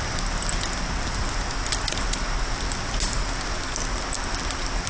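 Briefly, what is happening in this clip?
Wood fire crackling in a stone fire ring, with sharp pops scattered through a steady hiss and low rumble.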